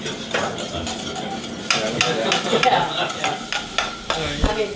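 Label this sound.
stirring utensil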